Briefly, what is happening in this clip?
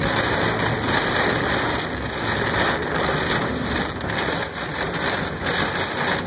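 Heavy rain pelting the windshield and roof of a moving car, heard from inside the cabin as a dense, steady patter, with a faint low hum beneath.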